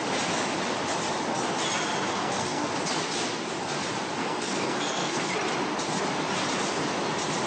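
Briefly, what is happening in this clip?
Automated stick ice cream production line running: a steady mechanical clatter of conveyor and carriers.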